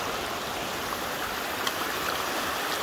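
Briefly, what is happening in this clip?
Shallow stream running over rocks and stones, a steady rush of water.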